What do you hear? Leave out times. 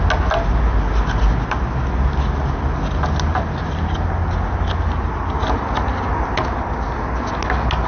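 Scattered small plastic clicks and taps as the glass of a Mitsubishi 3000GT door mirror is handled and its heater wire connectors are pushed on by hand, with a low steady rumble underneath.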